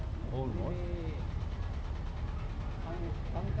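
Steady low rumble of street traffic, with a heavy vehicle's engine running close by, under short bits of men's voices.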